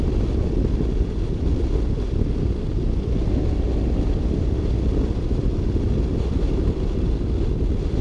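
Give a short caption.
BMW F650 GS Twin motorcycle's parallel-twin engine running on the move under a heavy low rumble, its note rising again and again as it pulls up through the revs.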